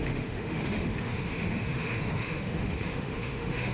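Steady wind buffeting the microphone and water rushing past an inflatable banana boat towed at speed through a boat's foaming wake, with a faint steady hum underneath.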